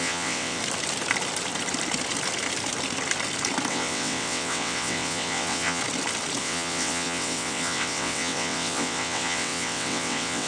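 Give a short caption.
Mountain stream water rushing steadily.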